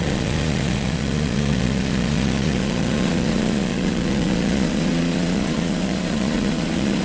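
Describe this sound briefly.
A BMW E92 drift car's Mercedes M111 inline-four engine idling steadily.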